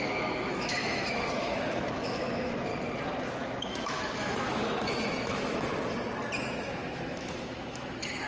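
Badminton doubles rally: shoes squeaking on the court mat many times as the players move, with a few sharp racket hits on the shuttlecock, the loudest about four seconds in.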